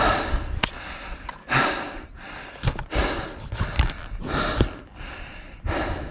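A climber breathing hard, with a loud breath about every one and a half seconds, and a few sharp clicks or knocks in between.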